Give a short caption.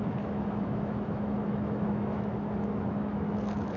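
Steady city background din with a constant low hum and distant traffic.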